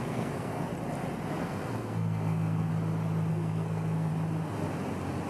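River water bus under way: a steady low engine hum with the rush of water and wind on the deck. The hum grows louder about two seconds in and eases back near the end.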